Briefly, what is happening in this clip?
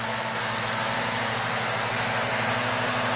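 John Deere 7530 tractor's six-cylinder diesel engine running steadily under load while mowing, with the whir of its front and rear disc mowers cutting grass.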